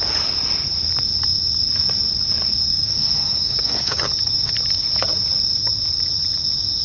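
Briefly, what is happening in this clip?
Crickets singing in a steady, high-pitched chorus, with scattered soft clicks and rustles.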